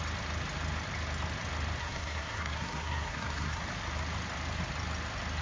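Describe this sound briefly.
Hyundai i10 Grand's 1.2-litre Kappa four-cylinder engine idling steadily, a low even hum, with the headlights and air conditioning switched on as load on the newly refitted alternator.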